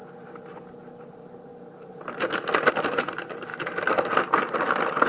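Plastic bag of shredded cheese crinkling and rustling in the hands, a dense run of quick crackles that starts suddenly about two seconds in, as the clumped cheese inside is broken up. Before that only a faint steady room hum.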